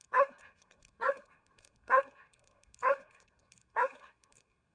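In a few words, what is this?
dog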